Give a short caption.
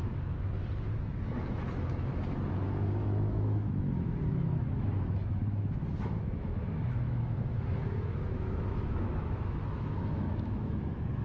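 Steady road traffic passing close by.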